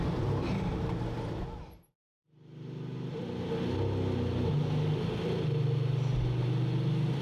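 Straight-piped Ferrari Enzo's V12 running at low revs as the car drives slowly past, with slight rises and falls in pitch. The sound cuts out for about half a second a little after one and a half seconds in.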